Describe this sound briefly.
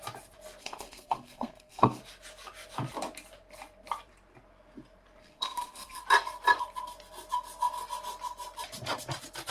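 Small bristle brush scrubbing rust off a wet cast-iron clothes iron: repeated short scrubbing strokes.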